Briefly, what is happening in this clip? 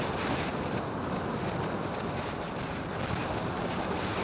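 Steady wind rush over the microphone, mixed with the road and engine noise of the moving vehicle that carries the camera.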